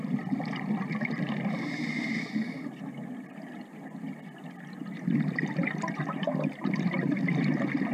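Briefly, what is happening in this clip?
Scuba diver breathing through a regulator underwater.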